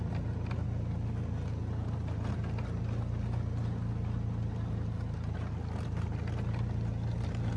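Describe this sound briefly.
Kawasaki Mule utility vehicle's engine running steadily under load while pushing snow with its front plow blade.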